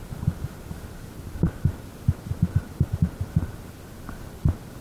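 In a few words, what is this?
thumps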